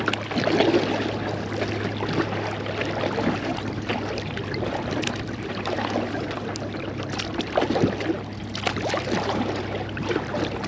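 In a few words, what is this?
kayak paddling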